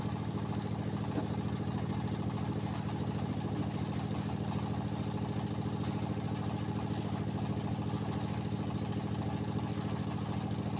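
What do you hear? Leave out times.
Concrete-block (batako) press machine running, its motor driving the belt pulley with a loud, steady drone.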